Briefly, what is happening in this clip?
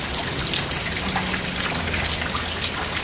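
Steady rain falling on the yard and porch, with many separate drops ticking close by.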